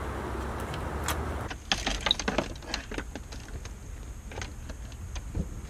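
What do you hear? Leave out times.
Scattered small clicks and rattles of car wiring and plastic connectors being handled behind a dashboard.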